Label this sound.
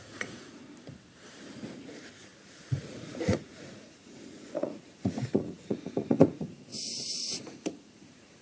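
compressed air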